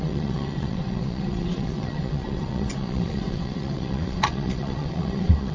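Cabin noise of an Airbus A320 taxiing: a steady low hum from the idling engines and cabin air, with a few light clicks around the middle.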